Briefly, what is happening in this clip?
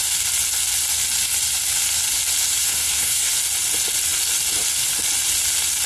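Pork belly and kimchi frying on a black griddle pan.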